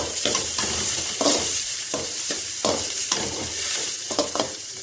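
Onion and tomato frying in oil in a metal kadai, a steady sizzle, while a perforated metal ladle stirs and scrapes against the pan about twice a second.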